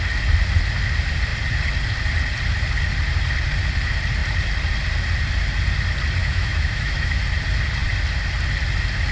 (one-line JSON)
{"title": "Kavarskas, Lithuania, underwater near dam", "date": "2017-08-22 15:50:00", "description": "hydrophones near dam", "latitude": "55.44", "longitude": "24.94", "altitude": "59", "timezone": "Europe/Vilnius"}